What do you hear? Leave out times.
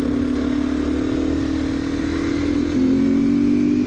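KTM EXC 350 single-cylinder enduro motorcycle engine running under way, its pitch climbing as the throttle is opened and dropping back between surges.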